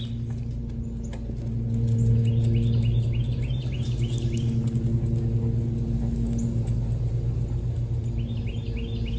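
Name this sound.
bird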